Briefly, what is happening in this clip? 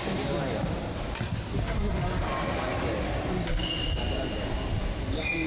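Badminton singles rally: rackets striking the shuttlecock again and again and court shoes squeaking in short high chirps on the floor as the players move.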